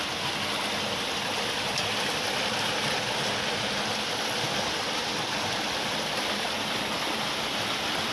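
Water rushing steadily down a narrow channel and splashing through the paddles of a turning wooden water wheel, with two faint ticks about one and a half seconds in and near the end.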